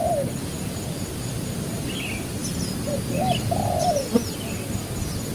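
Spotted dove cooing faintly: two cooing phrases, one at the start and one about three seconds in, each a couple of short notes running into a longer coo. Faint chirps from small birds come between them.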